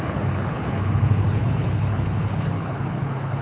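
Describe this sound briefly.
A steady, low, engine-like mechanical hum.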